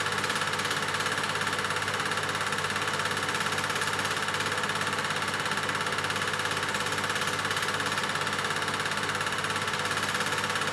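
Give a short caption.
Bolex 18-3 Duo 8 mm film projector from 1970 running with a reel of film loaded, giving a steady, even mechanical running sound.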